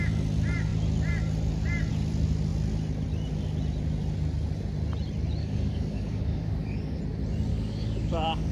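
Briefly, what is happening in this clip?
Open-air background with a steady low rumble.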